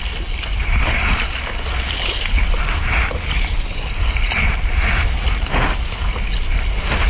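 Sea water rushing and splashing along a sail-rigged kayak's hull under way, with wind buffeting the microphone in a low rumble. A few sharper splashes stand out, one about three seconds in and two near the end.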